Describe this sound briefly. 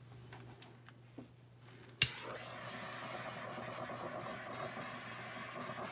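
Small handheld torch flame hissing steadily as it is swept over wet acrylic paint to raise cells.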